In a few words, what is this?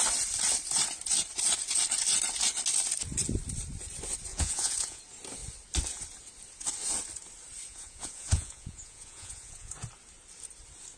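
digging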